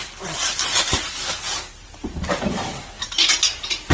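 Unpacking a steel barbed-wire unroller frame from its box: plastic wrapping and cardboard rustle, and metal parts clink. A loud knock comes near the end.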